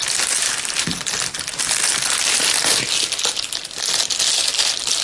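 Clear plastic packaging bag crinkling and rustling in the hands as it is worked off a boxed part, in quick irregular crackles.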